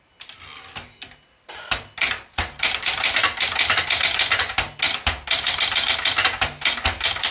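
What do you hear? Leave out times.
Brother Deluxe 1510 portable manual typewriter: a few scattered clicks as the paper is wound in with the platen knob.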